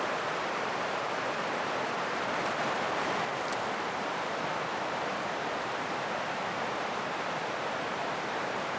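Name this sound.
river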